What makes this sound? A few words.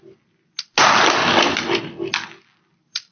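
pistol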